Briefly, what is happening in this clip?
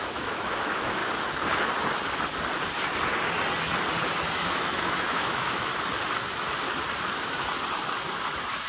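Skis sliding and scraping over groomed snow during a downhill run.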